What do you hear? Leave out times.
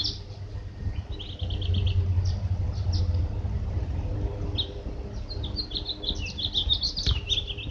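Young chicks and ducklings peeping in short, rapid high trills, over and over.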